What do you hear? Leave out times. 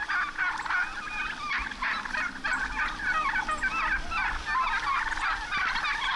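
A flock of wild turkeys calling continuously, many birds overlapping in a dense chatter.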